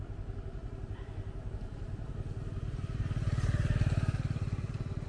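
Small motorbike engine running at low road speed, with a steady, even beat of firing pulses. It grows louder for a second or so about three seconds in, then eases back.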